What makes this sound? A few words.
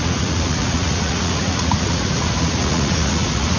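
background noise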